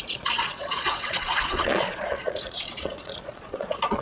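Water splashing and dripping, with two hissy spells (one at the start, one about two-thirds through) and scattered small clicks.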